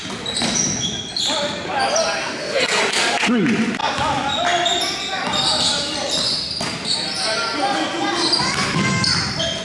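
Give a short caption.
Live indoor basketball play on a hardwood gym court: the ball bouncing, sneakers squeaking, and players shouting to each other, all echoing in the hall.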